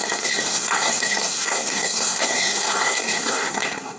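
A steel ladle stirring and scraping sugar and water in an iron karahi, with repeated short scrapes that grow quieter toward the end and one sharper knock near the end. The sugar is being dissolved to make syrup.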